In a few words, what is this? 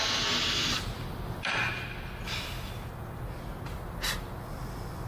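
cordless drill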